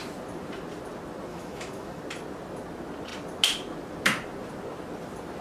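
A few light ticks, then two sharp clicks a little over half a second apart about three and a half seconds in, over faint steady room hiss.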